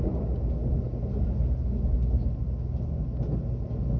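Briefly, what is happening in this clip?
Running noise of an ITX-Maeum electric multiple unit heard inside the passenger car: a steady low rumble with a hum, swelling at times. Scattered short clicks come from the wheels passing over the track.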